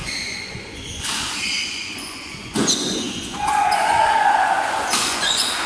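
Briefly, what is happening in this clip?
Badminton doubles rally.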